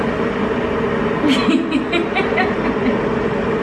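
A steady low hum in the room, with brief soft chuckling in the middle.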